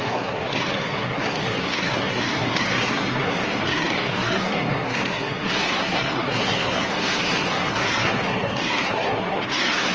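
Dense, continuous rumble and crackle of a bombardment (explosions and gunfire) on an old film soundtrack, with louder surges about every second.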